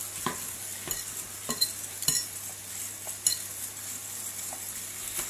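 Wire whisk beating wet cake batter in a glass mixing bowl, with light, irregular taps of the metal wires against the glass.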